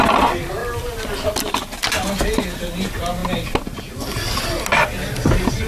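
Handling noise from a handheld camera being moved in close, with several short sharp clicks and taps scattered through.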